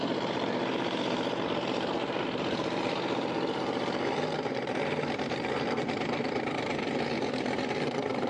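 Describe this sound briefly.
Supercharged drag boat engine running at a steady pitch as the boat cruises across the water.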